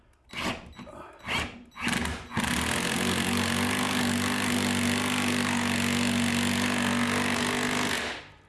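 Ryobi cordless drill with a socket driving a bolt through a ceiling bracket into a joist. A few short bursts of the motor come first, then a steady run of about six seconds that stops near the end.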